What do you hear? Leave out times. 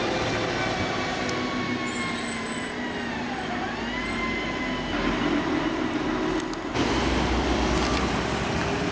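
Renault Agora city buses, standard and articulated, driving past one after another, their diesel engines running and rising and falling in pitch as they pull away, over street traffic. The sound changes abruptly several times.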